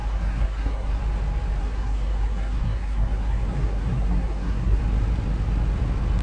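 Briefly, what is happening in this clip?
Falcon 9 first stage's nine Merlin 1D rocket engines firing during ascent: a steady, unbroken low rumble, with first-stage propulsion running nominally.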